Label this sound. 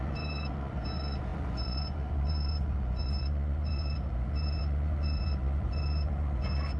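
truck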